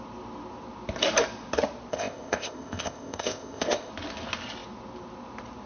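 A metal spoon scraping and knocking against the inside of a glass mixing bowl to get thick brownie batter out. About ten quick strokes start about half a second in and stop before the end.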